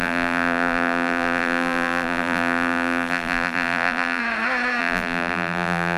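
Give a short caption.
Norma M20FC sports prototype's engine at racing speed, heard from inside the open cockpit.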